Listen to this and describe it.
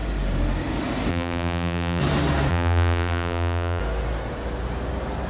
Soundscapes > Urban
City bus engine and passenger transport vehicle. Low-frequency diesel engine rumble. Air-brake hiss during stopping, subtle vibrations from the chassis, tire noise rolling over asphalt. Occasional mechanical rattling and distant urban ambience such as traffic and wind. Recorded on iPhone 15 in Tampere. Recorded on iPhone 15 outdoors at a city bus stop on a busy urban street. Used for study project purposes.
public, bus, transportation